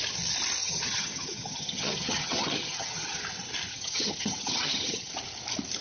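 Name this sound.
garden hose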